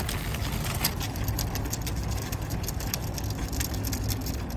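A loaded folding wagon rolling and rattling over a concrete walkway, with footsteps: many small irregular clicks and knocks over a steady low rumble.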